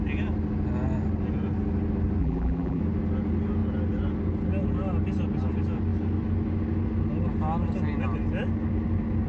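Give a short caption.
Steady drone of a car driving at a constant speed, heard from inside the cabin: engine and road noise, with faint voices now and then.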